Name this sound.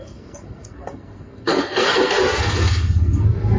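motorbike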